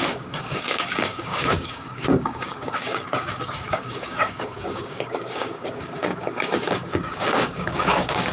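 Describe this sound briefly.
Plastic packaging crinkling and rustling as parcels are unwrapped by hand, with irregular clicks and knocks of items being handled and set down on a table.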